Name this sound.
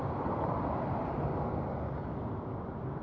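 freight train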